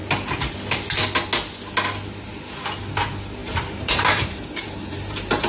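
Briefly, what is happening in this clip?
Kitchen tongs clicking and knocking against an air fryer basket as pieces of hot air-fried chicken are turned over, in irregular separate clicks. A low steady hum runs underneath.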